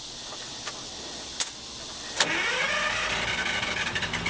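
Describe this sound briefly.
The DROTT excavator's long-idle engine cranking on the starter in several long bursts with short pauses between them, turning over without catching and running on its own. It isn't getting fuel.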